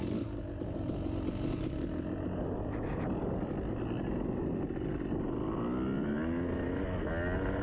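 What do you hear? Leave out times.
Yamaha YZ250 single-cylinder two-stroke dirt bike engine running under load on a trail, its revs rising and falling again and again.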